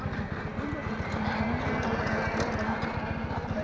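Motorcycle engine running at low speed: a rapid, even low pulsing of its firing strokes, with road and air noise over it.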